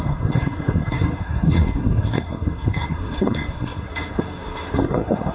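Narrow-gauge steam locomotive chuffing and rumbling as it pulls its train away, with uneven swells of exhaust beats. A repeated high ringing tone sounds behind it.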